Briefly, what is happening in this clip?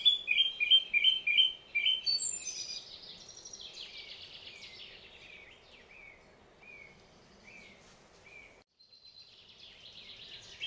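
Small songbirds chirping and singing.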